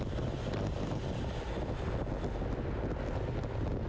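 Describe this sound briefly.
Steady wind rumble buffeting the microphone of a bicycle-mounted camera riding at race speed in a bunch of road cyclists.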